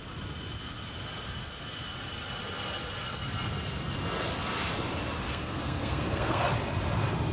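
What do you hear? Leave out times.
An airliner's engines at takeoff power as it climbs out past the runway.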